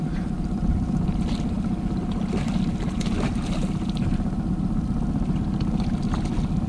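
Outboard motor running steadily at trolling speed: a constant low hum with a faint steady whine above it, the low rumble stepping up just after the start. A few faint splashes of water at the side of the boat.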